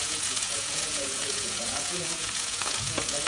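Onion and potato masala sizzling steadily in a hot nonstick pan, with a few short clicks of the spoon against the pan about two and a half seconds in.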